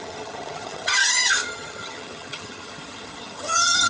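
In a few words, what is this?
goat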